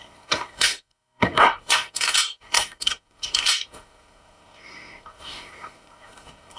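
Diagonal wire cutters snipping a red-and-black two-core cable to cut a short jumper length, a run of about ten sharp snips and clicks that stops about three and a half seconds in.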